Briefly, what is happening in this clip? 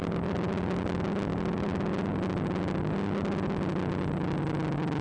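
DJI Phantom quadcopter's electric motors and propellers whirring in flight, heard from the camera mounted on the drone, a steady hum over rushing noise.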